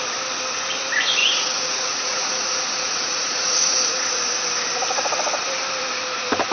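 Steady, faint high-pitched chirring of crickets and other insects. A few brief higher chirps come about a second in, and a few soft clicks come near the end.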